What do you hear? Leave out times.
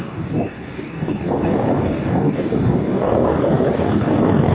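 A road vehicle under way, with wind buffeting the phone's microphone.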